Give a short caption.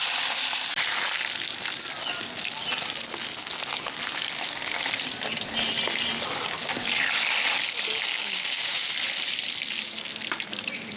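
Pieces of climbing perch fish sizzling loudly as they fry in oil in a karahi, with a metal spatula scraping and clicking against the pan as they are turned.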